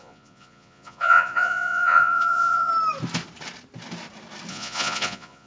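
A rooster crows once, a call of about two seconds held at a steady pitch that drops away at the end. Quieter rustling and scuffling follows.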